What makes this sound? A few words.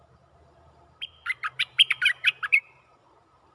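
bulbul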